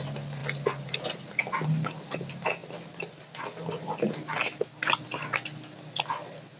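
Close-miked eating by hand: many quick, wet mouth clicks and chewing, with fingers mixing rice and curry against a metal plate.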